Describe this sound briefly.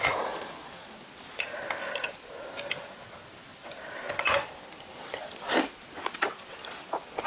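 Close-miked eating: noodles slurped from chili sauce and scallop meat chewed, a steady run of wet smacks and sharp clicks.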